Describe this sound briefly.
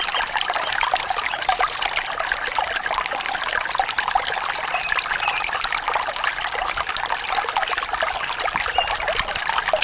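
A thin stream of water pouring from a small pipe into a shallow miniature pond.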